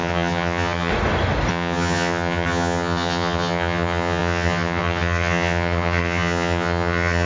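A train running along the rails with a steady rumble and rail noise, and faint higher squealing in the latter part.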